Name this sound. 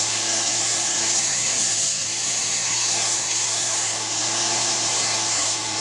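brush cutter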